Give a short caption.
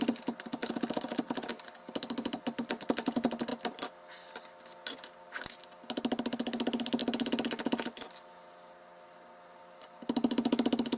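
Hand saw cutting into a wooden spoon blank held on a chopping stump.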